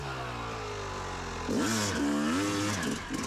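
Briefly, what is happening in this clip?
Dirt bike engine being ridden, revving up and down in quick repeated swings.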